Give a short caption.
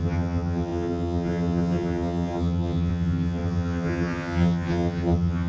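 Motocross minibike engine revving hard and dropping back again and again as it is raced over a dirt track, heard from a helmet-mounted camera, with repeated knocks and rattles over the bumps.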